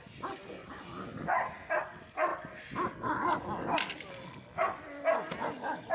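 A large dog barking in short, sharp barks that come in quick, uneven succession, about two a second.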